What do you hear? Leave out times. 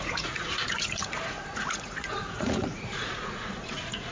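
Hands swishing and washing vegetables in a metal basin of water, with small irregular splashes and drips and a few louder splashes.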